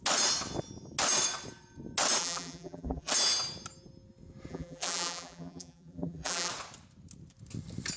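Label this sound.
pistol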